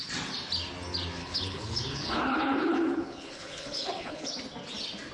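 A cow moos once, a low call of about a second, roughly two and a half seconds in. Small birds chirp over it again and again.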